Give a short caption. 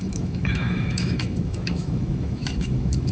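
Small clicks and light scratching of a jumper wire's plastic connector being handled and pushed onto the header pins of an Arduino CNC shield.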